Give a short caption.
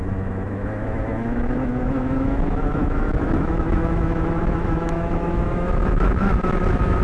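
Rotax Mini Max 125cc two-stroke kart engine at racing speed, revs climbing on each straight and dropping sharply for the corners.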